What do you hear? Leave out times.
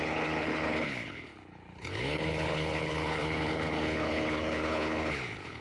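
Small engine of a gas-powered pole saw revving to full throttle in five bursts and falling back to idle between them.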